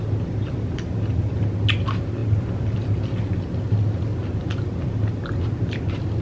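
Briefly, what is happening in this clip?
Close-up chewing of a mouthful of Hot Cheetos taco bowl, with scattered short crunches and clicks over a steady low hum.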